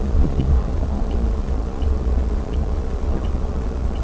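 Low, steady engine and road rumble of a Fiat Uno Economy, heard from inside the car as it drives slowly, with a faint light tick repeating evenly about three times every two seconds.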